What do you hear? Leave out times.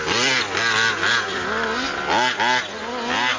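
Several large-scale gas-powered RC cars with two-stroke engines, revving up and easing off again and again, their buzzing pitches overlapping as they race.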